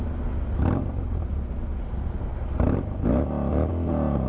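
Motorcycle engine running at low speed in traffic, its pitch falling a couple of times near the end, with a few short knocks. A brief hissing burst of a video-transition effect at the very start.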